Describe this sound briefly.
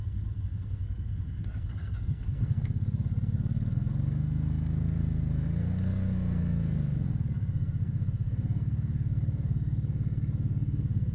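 Kawasaki Brute Force 750 ATV's V-twin engine running.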